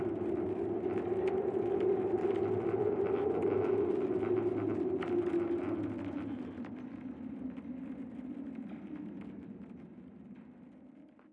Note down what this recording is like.
A stormy night at Taubanesentralen, which use to serve as the central machine hub of the transport wires carrying coal from the surrounding mines. Recorded with contact mics.